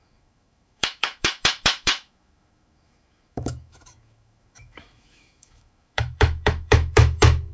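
Screwdriver handle tapping a brass lock core in quick light knocks, about five a second, jarring the last key pin loose from its chamber. There is a run of six taps, a single knock a little later, then seven louder taps near the end.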